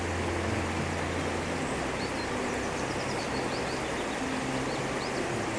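Rocky river rushing steadily over stones, with a few faint bird chirps.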